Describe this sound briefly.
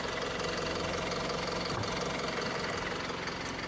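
Isuzu Elf truck's engine idling steadily.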